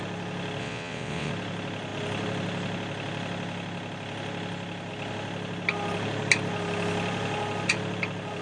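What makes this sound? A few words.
excavator engine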